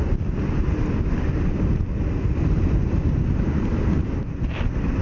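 Steady ride noise from a scooter under way: wind rushing over the helmet microphone mixed with the scooter's engine and the road.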